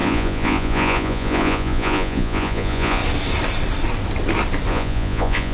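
A person chewing potato crisps with the mouth closed: a run of soft, irregular crunches.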